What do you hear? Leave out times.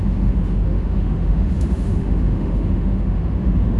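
A car being driven, its engine and tyres making a steady low rumble.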